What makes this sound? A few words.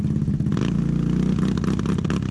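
ATV engine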